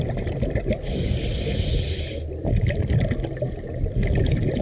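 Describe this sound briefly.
Scuba regulator breathing underwater.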